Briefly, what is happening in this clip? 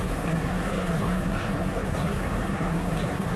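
A steady low mechanical hum with a few faint, irregular light clicks as a bolt is turned out by hand.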